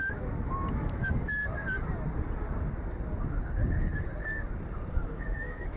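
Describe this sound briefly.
A person whistling a tune in short, wavering notes, over a constant rumble of wind and handling noise on a handheld camera's microphone.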